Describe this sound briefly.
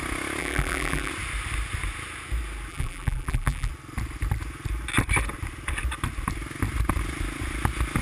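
350X ATV engine running steadily as the machine rides along.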